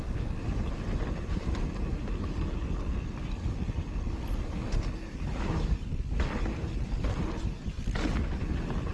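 Mountain bike rolling down a rough, gravelly trail: a steady rush of wind and tyre noise with the bike rattling, and three sharper knocks around the middle from bumps.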